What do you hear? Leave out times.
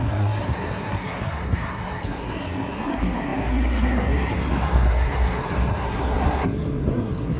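Outdoor street noise with wind buffeting the microphone, a heavy low rumble under it.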